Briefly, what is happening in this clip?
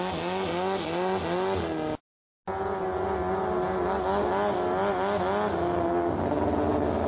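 Long-tail racing boat's engine running hard at high revs, its pitch wavering up and down as the throttle changes.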